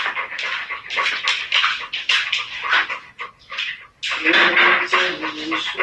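Yellow Labrador retriever panting rapidly, short quick breaths several a second, then a drawn-out whine about four and a half seconds in.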